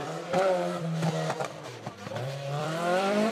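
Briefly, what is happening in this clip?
Rally cars driven flat out, the first a Mk2 Ford Escort, engines revving hard, their pitch climbing and falling again and again through gear changes and braking for a corner. Several loud passes close by.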